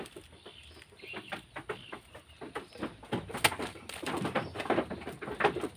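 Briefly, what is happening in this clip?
A hand hoe chopping again and again into loose, compost-rich soil: irregular dull thuds, with the scrape and crumble of clods being turned over.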